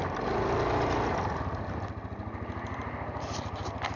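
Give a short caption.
ATV engine running under throttle.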